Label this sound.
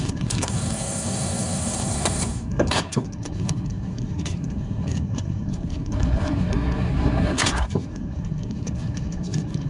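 masking tape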